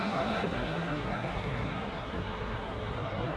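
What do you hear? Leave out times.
City road traffic.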